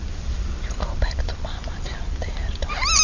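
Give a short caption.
Newborn Siamese kittens mewing.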